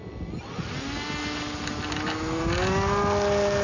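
Electric brushless motor and 9x4 propeller of an RC glider spooling up to full throttle for takeoff: a whine that rises steadily in pitch from about a second in, then holds steady near the end.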